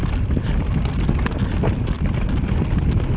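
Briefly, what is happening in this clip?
Wind buffeting a camera microphone over tyres rolling on rough dirt singletrack, with the frequent rattles and knocks of a mountain bike on a fast downhill descent.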